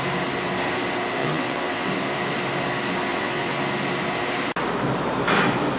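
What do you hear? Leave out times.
Stainless-steel inclined screw conveyor running, its motor and auger giving a steady mechanical hum with a held whine, and a few faint knocks.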